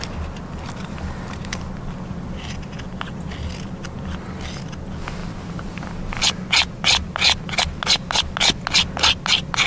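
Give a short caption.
A knife blade carving a dry wooden stick to make tinder.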